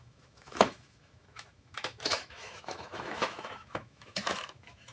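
Cardboard box being handled and opened by hand: a sharp tap about a second in, then rustling and scraping of the cardboard as the lid flaps are lifted.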